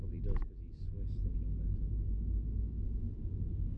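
Steady low rumble of a car's engine and tyres heard from inside the cabin while driving slowly. In the first second or so there are a few short clicks and a brief snatch of voice.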